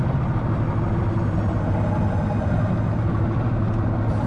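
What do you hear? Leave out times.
Boat engine running steadily with the boat underway.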